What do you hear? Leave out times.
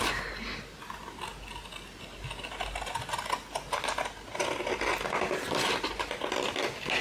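Large scissors cutting through paper.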